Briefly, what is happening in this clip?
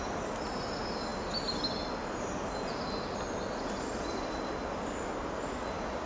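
Small birds chirping now and then over a steady outdoor hiss.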